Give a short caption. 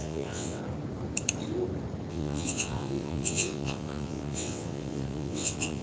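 Computer mouse clicking.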